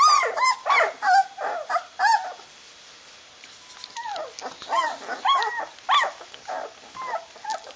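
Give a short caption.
A litter of 13-day-old flat-coated retriever puppies squealing and whining together, many short, high, rising-and-falling cries overlapping.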